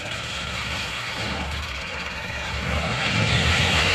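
Tata Ace Gold's engine idling steadily; about three seconds in, the electric radiator cooling fan switches on and its whir rises and then holds. This is the sign that the coolant has reached the fan's switch-on temperature after bleeding the air from the system.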